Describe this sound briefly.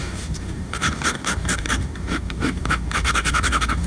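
A fountain pen nib scratching across paper in fast hatching strokes.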